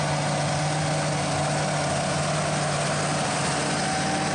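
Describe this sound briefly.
John Deere 8R-series tractor's diesel engine running steadily under load as it pulls a reversible plough through the soil.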